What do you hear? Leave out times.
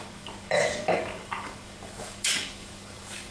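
A wine taster sniffing and sipping red wine from a glass: a handful of short, breathy sniffs and slurps with small mouth clicks, separated by quiet gaps.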